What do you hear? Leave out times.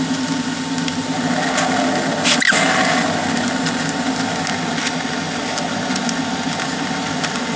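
Soft handling sounds of fabric-covered paper hexagon pieces being turned and folded during hand sewing, small faint ticks and rustles over a steady low hum.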